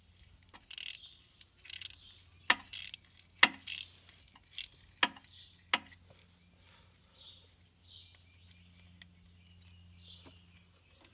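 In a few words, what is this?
socket tool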